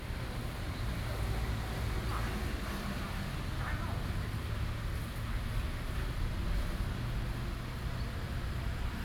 瑠公公園, Xindian District, New Taipei city - Chat
A few old people in the chat, Traffic Noise, Zoom H4n+ Soundman OKM II
New Taipei City, Taiwan, 28 June 2012